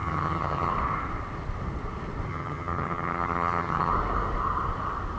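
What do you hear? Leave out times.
Wind rushing over a handlebar-mounted camera on a moving road bike, with a steady low road rumble.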